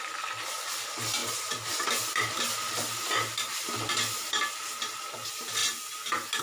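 Onions and ginger-garlic-chilli paste sizzling in hot oil and ghee in an aluminium pressure cooker, stirred with a spatula that scrapes and knocks against the pot with irregular clicks.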